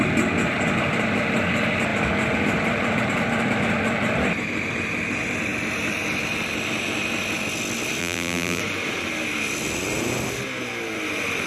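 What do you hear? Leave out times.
Tohatsu M12A two-stroke outboard motor running in a test tank.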